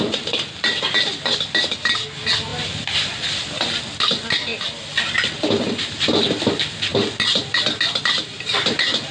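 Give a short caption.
Metal wok ladle and spatula scraping and clanking against a steel wok as fried rice is stir-fried, in quick irregular strokes, some with a short metallic ring. A gas wok burner runs steadily underneath.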